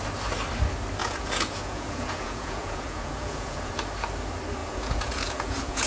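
Scissors cutting printed paper, a few quiet snips and paper rustles scattered through, with the sharpest snip near the end.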